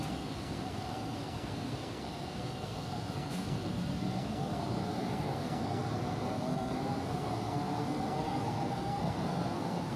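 Electric metro train running, heard from inside the passenger car: a steady rumble of the running train, with a motor whine that rises slowly in pitch and grows a little louder from about five seconds in.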